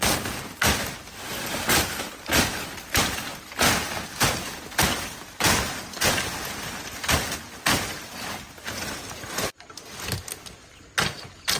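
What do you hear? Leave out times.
Leafy vines being cut and pulled away.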